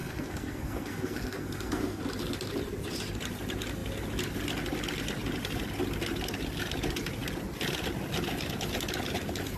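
Street ambience: a steady low mechanical hum with many small clicks and taps over it.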